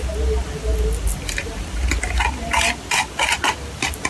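A spoon clicking and tapping against a small container as the scrub mixture is scooped out, a quick run of light clicks starting about two and a half seconds in, over a low steady room rumble.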